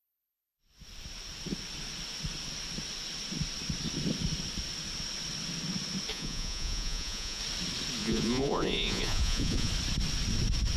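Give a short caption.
Wind buffeting and handling noise on a small action-camera microphone.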